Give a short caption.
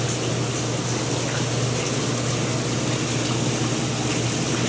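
Saltwater aquarium pumps and circulating water: a steady low hum under an even, unbroken rush of moving water.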